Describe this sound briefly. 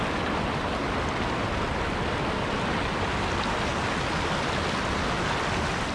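Fast mountain stream rushing over boulders and cobbles in a white-water riffle close by, a steady loud rush of water.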